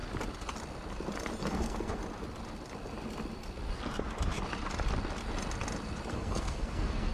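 Scott Genius full-suspension mountain bike being ridden along a trail: tyres rolling over the ground with a steady low rumble, and frequent clicks and rattles from the bike.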